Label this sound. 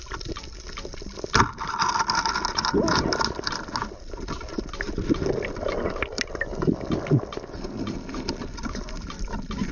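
water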